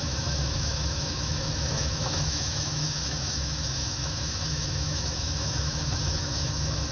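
Steady low rumble of commercial kitchen burners and exhaust ventilation, with a continuous high sizzling hiss from food stir-frying in a large pan.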